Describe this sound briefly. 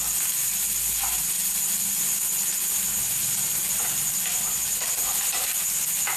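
Chopped onion and green chillies sizzling in hot oil in a non-stick frying pan, stirred with a wooden spatula that scrapes and taps the pan now and then. The sizzle slowly gets quieter as the onion softens.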